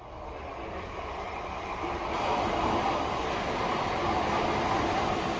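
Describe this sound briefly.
N700A Shinkansen bullet train running past along the platform.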